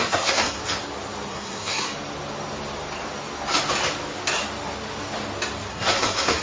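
Metal workshop noise: a steady machine hum with a handful of short, harsh bursts of metalworking noise from stainless-steel fabrication.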